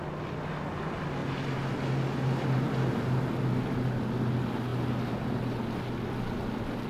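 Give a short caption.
Intrepid center-console boat with twin Mercury 400 outboard motors running at planing speed.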